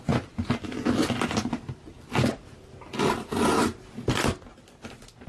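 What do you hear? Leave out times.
Cardboard shipping box being opened by hand: sealing tape slit and pulled off, and the flaps worked open, with irregular knocks and rustling, scraping cardboard noise.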